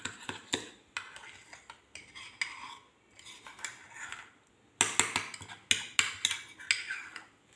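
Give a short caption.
Metal spoon stirring a thick mayonnaise sauce in a small bowl, with repeated clinks and scrapes against the bowl in bursts and short pauses.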